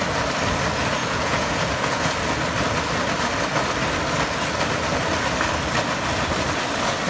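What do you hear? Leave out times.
Steady rush of flowing water from the Pader river channels and a bubbling fountain jet: an even, unchanging noise.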